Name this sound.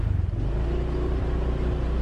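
motorcycle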